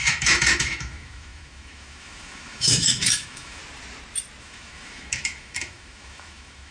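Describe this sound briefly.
Metal hand tools clicking and clinking at a bench vise.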